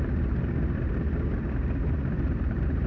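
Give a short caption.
Sport motorcycle engine running steadily as the bike rolls along, heard from a camera mounted on the bike itself, with a loud, even low rumble throughout.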